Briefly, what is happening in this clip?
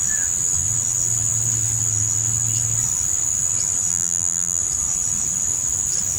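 Steady high-pitched insect drone.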